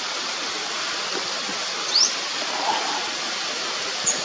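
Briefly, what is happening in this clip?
Steady outdoor hiss, with about a dozen short, high chirps scattered through it, several rising in pitch, and a few soft low thumps.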